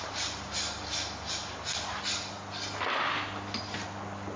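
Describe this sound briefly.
Workshop bench work on an aluminium tube frame: light clicks and clatter of hand tools and parts over a steady low hum, with a few short bursts.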